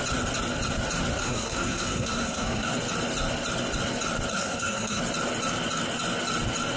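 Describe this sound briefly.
Manual lathe running: a steady mechanical hum with a constant whine from the motor and gearing.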